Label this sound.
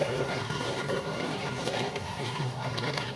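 horn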